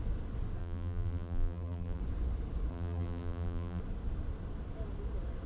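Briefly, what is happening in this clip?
Ride noise inside an R179 subway car in motion.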